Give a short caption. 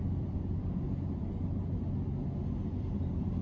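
Steady low rumble of heavy demolition machinery running, muffled through an office window.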